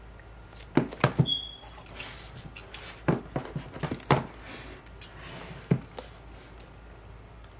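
A shrink-wrapped cardboard box being handled and set on a table: a string of knocks and taps with some crinkling of the plastic wrap, clustered about a second in and again around three to four seconds in, with one more knock near six seconds and a brief high squeak about one and a half seconds in.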